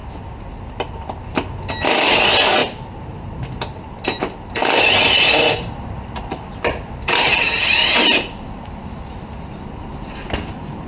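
Cordless power driver running in three short bursts of about a second each, with a rising whine, loosening the bolts that hold the engine's coil packs. A few light clicks and knocks of tools and parts come between the bursts.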